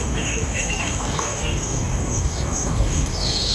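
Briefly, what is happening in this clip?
West African tropical forest ambience.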